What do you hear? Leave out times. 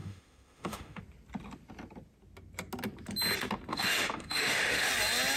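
Cordless drill-driver tightening a terminal screw on a wall switch: two short spurts.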